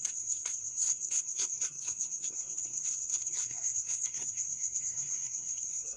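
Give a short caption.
A steady, high-pitched trill of night insects runs throughout. Over it come repeated short scrapes and clicks of a knife blade scraping the scales off a fish.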